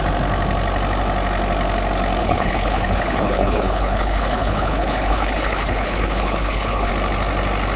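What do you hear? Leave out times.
El Nasr 60 tractor's diesel engine running steadily under load while ploughing, pulling a tillage implement through dry soil.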